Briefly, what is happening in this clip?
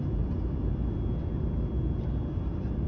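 Steady, loud low rumble of an Airbus A321neo airliner, with its CFM LEAP-1A engines, heard from inside the passenger cabin.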